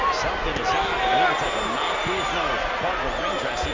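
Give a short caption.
Boxing arena crowd of many voices calling out, with dull thuds of gloved punches and footwork on the ring canvas at intervals.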